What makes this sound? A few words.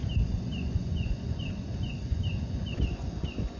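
insect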